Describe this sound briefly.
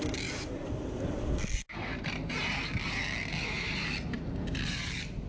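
Packing tape rasping on a cardboard vaccine shipping box as it is pulled and pressed by hand, in several bursts.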